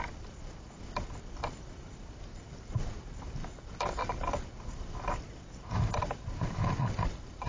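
Irregular underwater clicks and knocks picked up by a camera submerged on the seabed, coming in short clusters that grow denser and louder in the second half.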